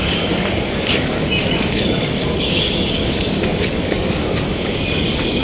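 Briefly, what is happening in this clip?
Open-air outdoor ambience: a steady low background noise with faint bird chirps and a few short, sharp high clicks scattered through it.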